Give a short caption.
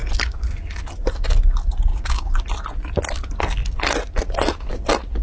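Close-miked chewing and biting of pizza with a crisp crust: an uneven, continuous run of crunchy clicks and wet mouth sounds.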